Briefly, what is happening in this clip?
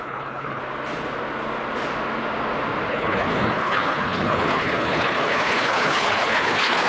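Metro-North electric commuter train running on the rails.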